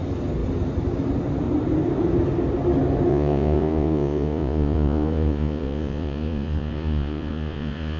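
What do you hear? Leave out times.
JR 185 series electric train pulling away from a platform and gathering speed, its traction motors humming over the rumble of the wheels.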